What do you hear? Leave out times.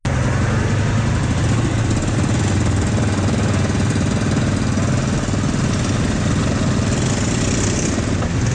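ATV engines running: first a close quad idling.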